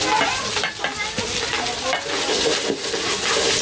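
Wooden spatula stirring khichuri (rice and lentils) in an aluminium pot, scraping and knocking against the metal again and again, with the contents sizzling in the hot pot.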